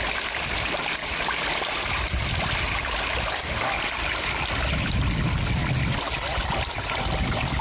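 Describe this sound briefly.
A dense mass of walking catfish (cá trê) thrashing in shallow water, a steady busy splashing and spattering.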